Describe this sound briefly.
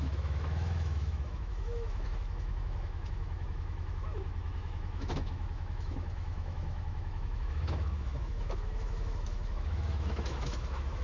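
Polaris Ranger XP 1000 side-by-side's twin-cylinder engine running steadily as it drives slowly through brush, heard from inside the cab, with scattered knocks and rattles.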